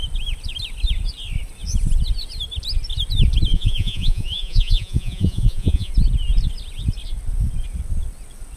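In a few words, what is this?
birds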